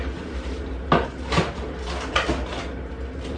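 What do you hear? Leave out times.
Household items being handled and put away in kitchen cupboards: irregular knocks, clicks and clatters of cupboard doors and objects being set down, over a steady low hum.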